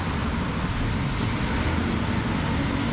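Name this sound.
traffic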